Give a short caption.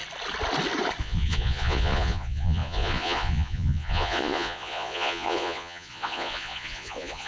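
Shallow water sloshing and splashing in irregular bursts as a person wades through weedy floodwater and reaches into it.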